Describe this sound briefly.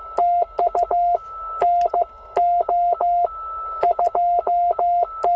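Morse code (CW) on an HF ham transceiver's speaker: a single beeping tone keyed in quick dots and dashes.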